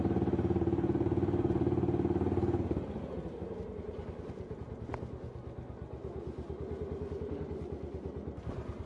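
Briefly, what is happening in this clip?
An engine running steadily and loud.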